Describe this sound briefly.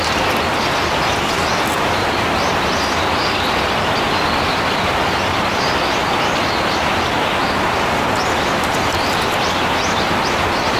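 Outdoor nature ambience: a steady rushing hiss.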